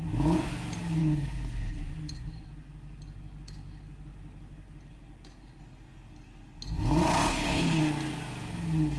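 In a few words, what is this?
car exhaust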